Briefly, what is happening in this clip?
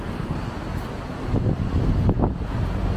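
Road traffic passing close by, a steady rumble of engines and tyres.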